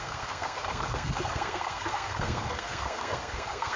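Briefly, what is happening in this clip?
Steady background sound of running water, like a flowing stream, with irregular low rumbles.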